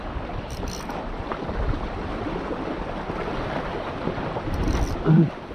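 Sea waves washing over shoreline rocks, with wind on the microphone. A brief low sound about five seconds in is the loudest moment.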